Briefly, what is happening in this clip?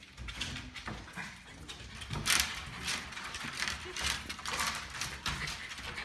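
Several excited West Highland white terriers making dog noises, mixed with irregular scrapes and knocks as they jump up against the wooden walls of their kennel pens.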